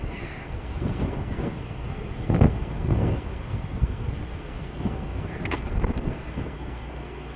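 Wind rumbling on an outdoor camera's microphone, with two dull thumps about two and a half seconds in and a few fainter knocks about five and a half seconds in.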